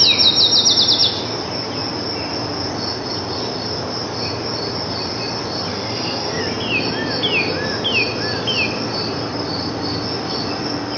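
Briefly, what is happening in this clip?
Crickets chirping in a steady, high, pulsing chorus throughout, with songbirds singing over them.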